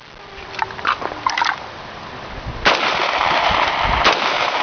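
Two 9mm gunshots from Fiocchi 147-grain jacketed hollow-point rounds, about three seconds in and again about a second and a half later. The first bursts a water-filled plastic soda bottle.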